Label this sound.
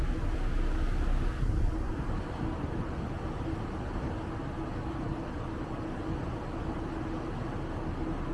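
ship horn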